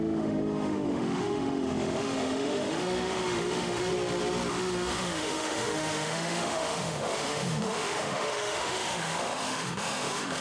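ATV engine running hard at high revs as the quad plows through deep mud, then revving up and down as the rider works it against a steep dirt wall, with mud and water spraying. The sound falls off abruptly near the end.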